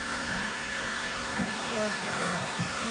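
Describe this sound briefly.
Hair dryer switched on and blowing steadily, a rush of air with a constant high whine, drying wet watercolour paint.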